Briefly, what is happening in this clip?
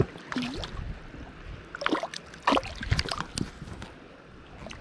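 Small rainbow trout thrashing at the surface of a shallow stream as it is drawn in on the line and grabbed by hand, giving a handful of irregular splashes over the steady rush of the flowing water.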